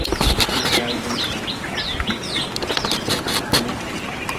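A Bengal tiger lapping water, heard as sharp wet clicks, the loudest about a quarter-second in. Birds call over it, a run of short chirps sliding downward in pitch, repeating through the first half.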